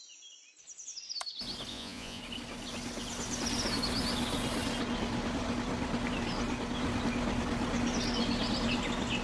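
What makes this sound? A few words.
electric motor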